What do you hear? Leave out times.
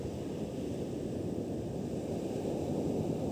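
Ocean surf breaking and washing up a sand beach.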